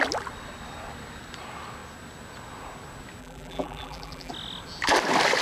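Hooked northern pike thrashing at the surface beside a canoe: a brief splash just after the start and a longer, louder splash near the end.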